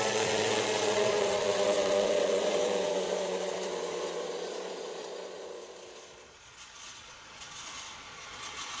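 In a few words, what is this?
model snowplough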